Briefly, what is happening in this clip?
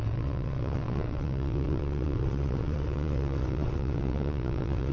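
Polaris ATV engine running steadily as it is ridden along.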